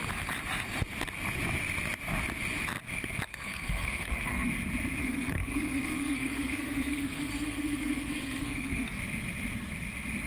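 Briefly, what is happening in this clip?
Wind rushing over a motorcycle-mounted camera at highway speed, with the bike's engine and tyre noise underneath.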